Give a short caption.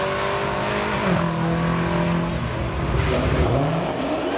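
Modern HEMI V8 drag cars running at a dragstrip.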